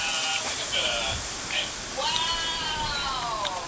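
An animal calling: two or three short calls, then one long call that rises and then falls in pitch.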